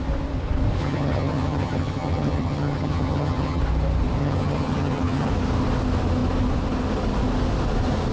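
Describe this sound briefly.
A steady low mechanical hum, like an engine running, with a few held tones, under an even rushing noise.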